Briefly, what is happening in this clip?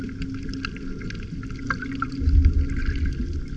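Muffled water sounds from a camera held under the surface: sloshing and gurgling with a low rumble of moving water.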